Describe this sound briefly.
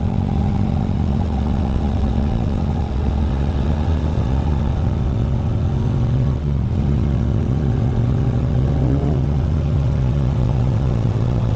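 2006 Ducati Monster 620's air-cooled L-twin engine under way.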